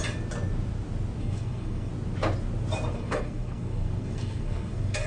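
A few light, scattered clicks and taps of a serving utensil against the rice cooker pot and small plates as cooked sweet potato chunks are dished out. One tap near the middle rings briefly.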